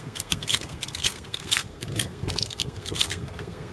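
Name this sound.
shotgun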